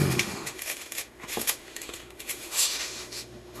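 Handling noise and rustling from a phone camera being moved around, with scattered light clicks. It opens with a short, loud, low burst.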